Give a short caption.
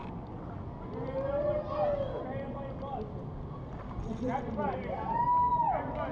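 A person's voice making two drawn-out calls that rise and fall in pitch.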